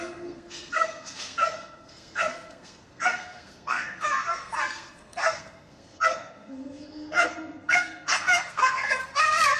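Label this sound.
dog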